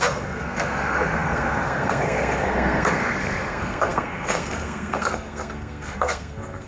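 Long pole sickle working at an oil palm bunch high in the crown: a scraping, rustling hiss among the fronds with scattered sharp clicks and knocks as the blade hacks at a bunch that is stuck fast, the loudest knock about two and a half seconds in.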